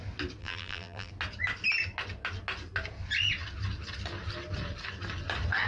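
Metal spoon clinking and scraping against a small stainless-steel bowl, about four quick strokes a second, while stirring hand-feeding formula into warm water to work out the lumps. Birds squawk briefly a few times, about one and a half seconds in, around the middle and near the end.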